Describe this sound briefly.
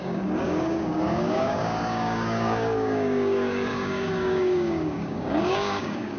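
Off-road race trucks' engines revving up and down as they drive hard around a dirt track, with more than one truck heard at once at times.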